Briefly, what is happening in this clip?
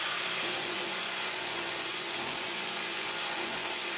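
Corded reciprocating saw with a new DeWalt blade cutting through the metal pipe of a long-tube exhaust header, sawing steadily and passing through easily.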